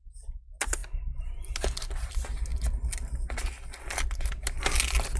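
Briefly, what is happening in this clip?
Plastic screen bezel of a Dell Latitude 5490 laptop being peeled off its double-sided adhesive tape, the tape tearing away in a dense run of crackles and ticks.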